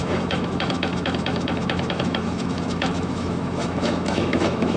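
Light, irregular metallic clicks and ticks of a screwdriver and small screws being worked out of an airsoft electric gun's version 3 gearbox shell during disassembly.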